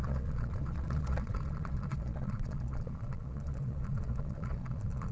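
Steady low rumble and scattered light rattles and knocks from inside a bicycle-towed dog trailer rolling over a paved path, with wind buffeting the camera.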